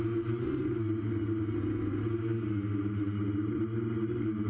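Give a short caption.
Brushless T-Motor (Tiger) motors and propellers of a 6S FPV quadcopter running with a steady hum, heard through the onboard camera as the craft lifts off and climbs.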